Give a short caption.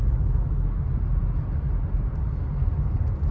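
Steady low rumble of a car driving on a wet, slushy road, heard from inside the cabin.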